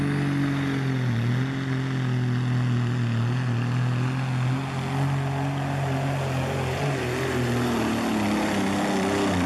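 Diesel semi-truck engine running hard at full throttle while pulling a weight-transfer sled, a loud, steady drone whose pitch slowly sags as the sled's load builds.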